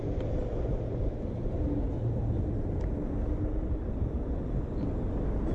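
Wind and tyre noise from an electric scooter coasting downhill at speed: a steady rushing noise with a faint hum that comes and goes.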